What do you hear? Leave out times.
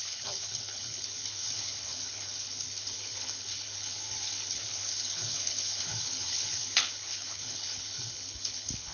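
Chopped garlic and curry leaves sizzling steadily in a little hot oil in a nonstick pan, stirred with a spatula, with a few sharp clicks.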